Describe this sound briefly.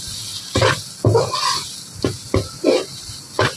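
Metal spoon scraping and knocking against a karahi in irregular strokes while stirring onions and flour in hot oil, over a faint sizzle; the flour is being roasted to cook out its rawness.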